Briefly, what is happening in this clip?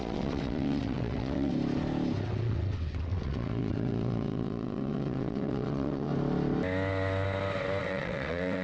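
Small off-road engines heard onboard while riding a dirt trail.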